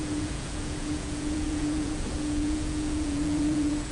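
Thyssen elevator running: a steady low hum over a faint rumble, swelling near the end and then dropping back suddenly.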